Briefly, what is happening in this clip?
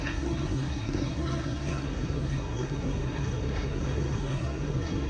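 Big truck engine idling steadily, with a few sharp metal clinks from a wrench working on the crane's hydraulic hose fittings.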